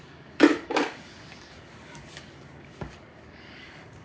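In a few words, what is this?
fork and bowl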